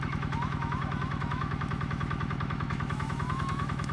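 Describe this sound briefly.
Tractor engine idling steadily with a fast, even pulse. A few high whistling notes glide over it.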